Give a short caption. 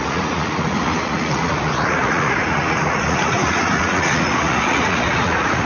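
Road traffic at a city intersection, with vehicles and a bus driving through.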